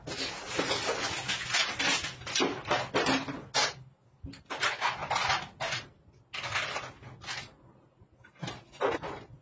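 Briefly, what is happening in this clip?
Metal TV wall-mount bracket parts and a plastic tray of screws being unpacked from their box and set down on a tile floor: a run of clattering knocks, clicks and rattles, with short stretches of scraping and a couple of brief pauses.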